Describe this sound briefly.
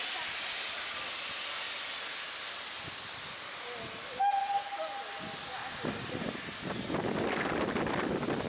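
Polish Slask class 0-8-0T steam tank locomotive letting off steam in a loud hiss.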